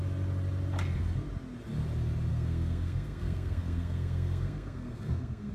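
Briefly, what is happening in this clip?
Linde H18T LPG forklift running with its hydraulics working the 180° box rotator attachment, a steady low engine hum that dips and wavers as the load changes.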